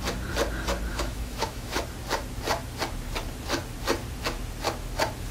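A grooming brush drawn again and again through a poodle's curly, matted coat to pull out dead hair: faint, short, even strokes about three a second.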